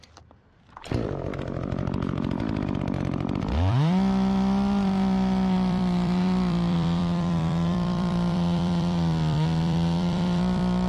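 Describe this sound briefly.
Chainsaw coming in at idle.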